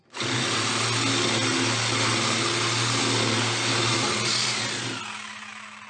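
Reciprocating saw cutting into the steel frame of a trail mower. It runs steadily for about four and a half seconds, then slows and winds down near the end.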